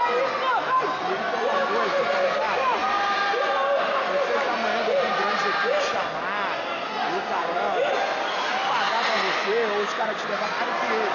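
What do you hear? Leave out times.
Many overlapping voices in a large, echoing sports hall, a crowd chattering with no single speaker standing out, and a few short sharp knocks scattered through it.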